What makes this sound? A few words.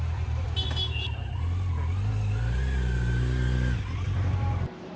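motorcycle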